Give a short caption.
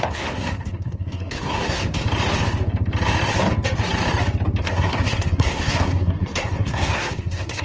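Four-wheeler's small engine running steadily, its level rising and falling as it pushes the truck back, with metal scraping and clunks from the engine being worked out of the bay.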